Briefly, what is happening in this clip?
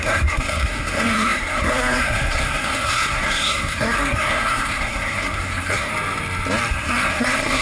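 Enduro dirt bike engine heard close up from the rider's helmet, revving up and down over and over as it is ridden over rough ground.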